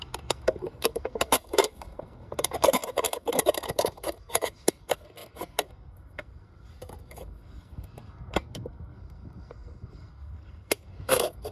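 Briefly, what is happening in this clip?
Pocket-knife blade scraping and sawing through the thin aluminium wall of a 710 ml beer can in quick strokes, in three bouts.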